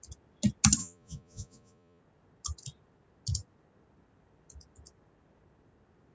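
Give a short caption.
Computer keyboard typing: irregular clusters of short keystroke clicks with pauses between them.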